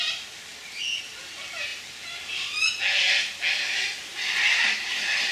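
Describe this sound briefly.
Sulphur-crested cockatoos giving harsh, rasping squawks, one after another.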